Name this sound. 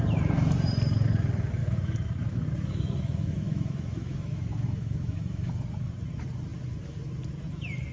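traffic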